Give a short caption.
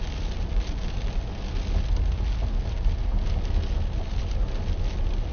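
Steady low rumble of road and engine noise inside a vehicle's cabin cruising at about 80 km/h on a rain-wet highway.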